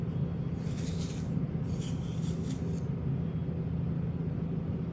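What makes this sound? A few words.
comb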